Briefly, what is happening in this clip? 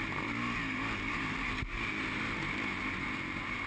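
Sport quad's engine being ridden hard, its pitch rising and falling with the throttle through the track's turns and straights, heard from a helmet-mounted camera.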